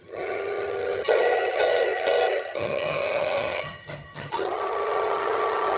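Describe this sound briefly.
Steam locomotive chime whistle, Sierra Railway No. 3's, blowing a string of long, loud blasts. Each blast is a chord of several steady tones, with short breaks between them.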